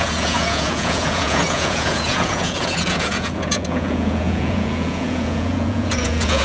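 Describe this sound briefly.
Volvo crawler excavator's diesel engine running with a steady low drone under a rattling, hissing noise.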